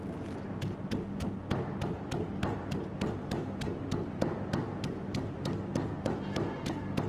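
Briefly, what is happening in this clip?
Wooden pestle pounding chillies and salt in an earthenware mortar.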